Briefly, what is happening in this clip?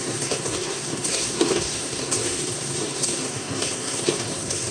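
Sliced onions sizzling in hot oil in a metal wok, being fried into beresta (browned fried onions) for biryani. The sizzle starts suddenly as the onions go in, with a metal spatula scraping and stirring them now and then.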